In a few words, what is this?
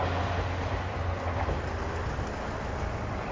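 diesel train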